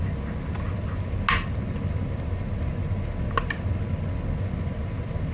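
Button clicks on a pair of Eachine EV800D FPV goggles as they are switched on: one sharp plastic click a little under one and a half seconds in, then two faint quick clicks near three and a half seconds in.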